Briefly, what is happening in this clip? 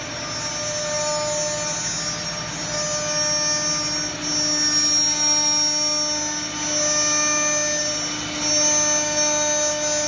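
Big CNC router's 6 kW air-cooled spindle running at a steady high pitch while its bit cuts a stepped stair-stringer outline into a wood-based sheet.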